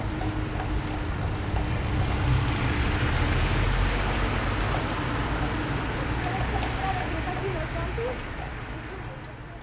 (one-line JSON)
{"title": "Norrmalm, Stockholm - Rain in Vasagatan", "date": "2016-08-04 17:00:00", "description": "Sound of rain through outer pipes\nSo de la pluja a través de canonades exteriors\nSonido de la lluvia a través de cañerias exteriores", "latitude": "59.33", "longitude": "18.06", "altitude": "23", "timezone": "Europe/Stockholm"}